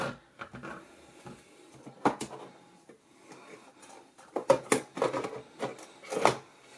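Plastic knocks, clicks and rubbing from handling a compact plastic dehumidifier and its removable water tank, with sharp knocks about two and a half, five and nearly six and a half seconds in.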